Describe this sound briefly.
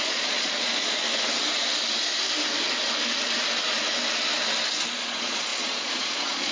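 Small battery-powered Daiso toy trains running on plastic elevated track: a steady whir of their tiny motors and wheels on the plastic rails.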